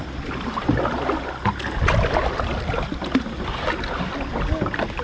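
Canoe paddling on a mangrove river: irregular paddle strokes dipping and splashing in the water, with scattered knocks.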